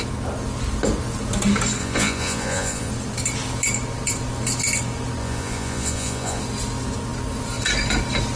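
Light metal clicks and clinks of a recessed light's metal trim ring and its spring hold-down clips being handled and pushed into the ceiling can, with a sharper click about seven and a half seconds in.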